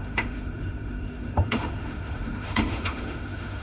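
A slotted turner clicking and scraping against a ceramic-coated frying pan as thick pancakes are flipped, with a few short knocks, the loudest a little under three seconds in, over a faint sizzle of frying.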